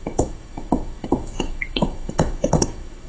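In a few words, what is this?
stylus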